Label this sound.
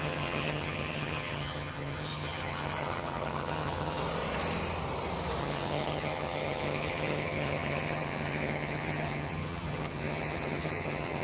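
truck engine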